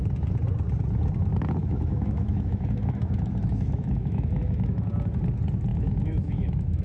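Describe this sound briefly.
Group of large touring motorcycles and trikes rolling slowly past at parade pace, their engines making a continuous deep rumble.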